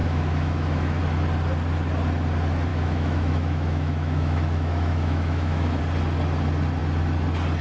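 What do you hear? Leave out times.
Diesel engine of a heavy work vehicle running steadily, a loud low hum that holds the same pitch throughout.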